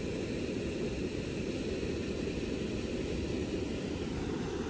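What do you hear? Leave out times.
An engine running steadily with a heavy rumble.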